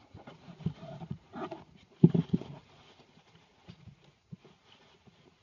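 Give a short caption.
Hands handling a styrofoam box and a bamboo stick: irregular knocks, scrapes and short foam squeaks.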